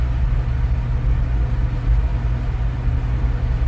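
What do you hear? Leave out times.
A steady low hum.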